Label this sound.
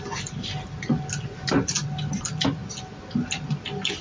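plastic pieces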